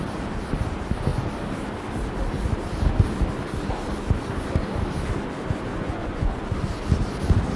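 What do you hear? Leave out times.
Chalk scratching and tapping on a chalkboard as an equation is written out, with a few sharper taps.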